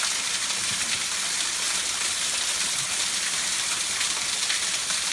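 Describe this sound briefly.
Thin mountain waterfall pouring down a rock face and splashing onto stones and a shallow pool below: a steady, even hiss of falling water.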